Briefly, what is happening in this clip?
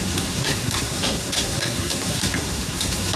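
Playing cards dealt one at a time onto a pile on a wooden stool top.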